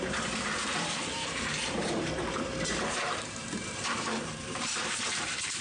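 Tomra T-53 reverse vending machine taking in a plastic bottle through its round intake: the machine runs and the container knocks and rattles a few times, over a steady background noise.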